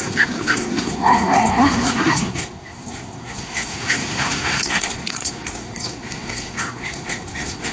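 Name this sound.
dog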